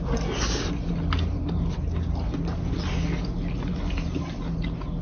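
Close-up eating sounds of potatoes and cream corn: soft chewing and wet mouth sounds with small clicks of spoons and forks, over a low steady hum.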